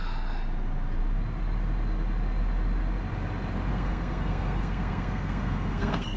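JCB 3CX backhoe loader's four-cylinder diesel engine running steadily, heard from inside the cab. A sharp click with a short beep comes about five and a half seconds in, and a steadier hum joins near the end.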